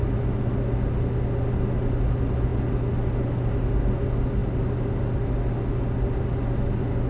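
Steady low hum with a faint hiss: background room noise on the recording microphone while no one speaks.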